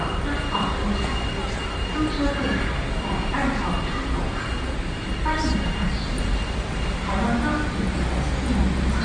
Chiayi Station, THSR, Chiayi County - Station platforms
Train stops, Through trains, Sony PCM D50 + Soundman OKM II
Taibao City, Chiayi County, Taiwan